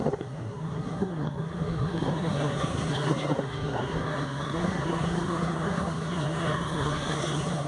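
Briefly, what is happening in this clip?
Motorcycle engine running steadily at an even cruising speed while riding.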